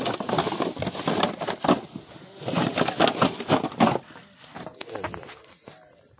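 Close, loud rustling and crackling of a cloth sack being handled, in uneven bursts that die away about four and a half seconds in.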